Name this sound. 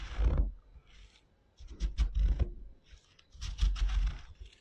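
frost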